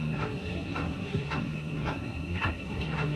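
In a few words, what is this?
ticking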